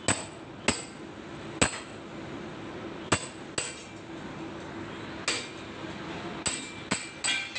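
Hammer blows on the metal mudguard panel at a bus's front wheel arch, loosening the mudguard for removal. About ten sharp, ringing metallic strikes come at uneven intervals and fall quicker together near the end, over a faint steady hum.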